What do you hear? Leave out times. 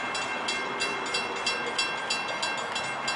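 Metrolink commuter trains running past on the rails with wheel noise throughout.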